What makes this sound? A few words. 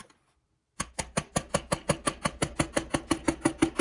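clicks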